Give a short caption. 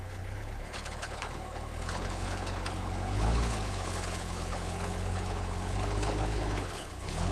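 Suzuki Vitara rock crawler's engine running low under load, blipped up and back down in short revs a few times as it climbs.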